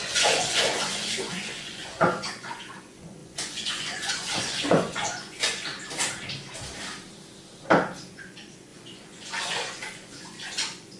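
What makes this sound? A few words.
water tap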